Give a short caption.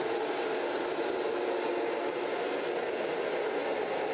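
LECAN R-43M battery-powered wet floor scrubber running steadily: its two water-fed rotating brushes scrub pork grease off a smooth floor while its suction picks up the dirty water behind them.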